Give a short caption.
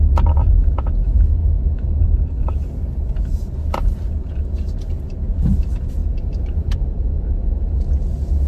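A car driving slowly, heard from inside the cabin: a steady low rumble of engine and tyres.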